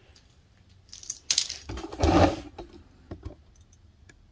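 Clicks and a short metallic clatter about two seconds in as a metal track-saw clamp is handled and set down, followed by a few light ticks.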